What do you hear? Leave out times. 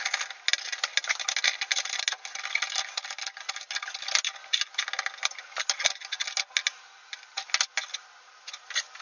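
Rapid metallic clicking and rattling of steel nuts and threaded rods being worked by hand on a steel welding table.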